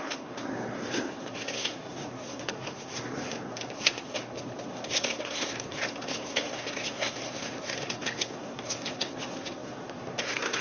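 Bullmastiff puppies scuffling together on a blanket: irregular scratchy rustling and ticking of paws and claws on the fabric.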